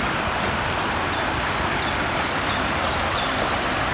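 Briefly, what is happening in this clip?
Steady rush of a rocky woodland stream.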